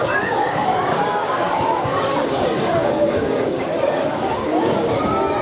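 A roomful of children's voices talking over one another at once, with a laugh at the start.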